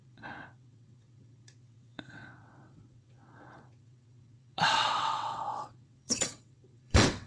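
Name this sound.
sigh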